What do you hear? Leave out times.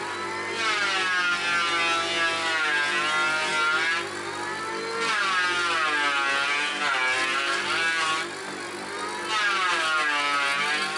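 Electric mortising machine running and boring a mortise into a hardwood beam. Its motor's whine sags in pitch each time the bit is plunged into the wood and picks up again as it eases off. The cuts come in repeated bouts separated by short lulls.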